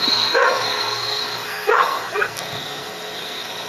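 A dog barking twice, about two seconds apart, the second bark the louder, followed by a couple of softer yips. Under it a faint, thin high whine from the RC plane's electric motor as the plane flies away.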